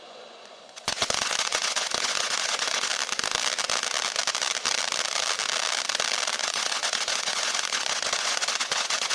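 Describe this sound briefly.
Winda 'Alien Abduction' ground fountain firework burning: first a steady hiss of spraying sparks.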